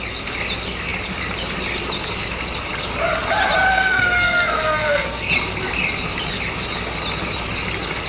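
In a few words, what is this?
animal call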